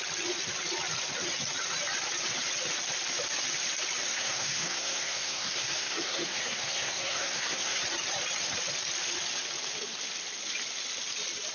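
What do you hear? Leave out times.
Tubewell water gushing from the outlet pipe into a concrete tank, splashing over a hand cupped in the stream. The rush is steady.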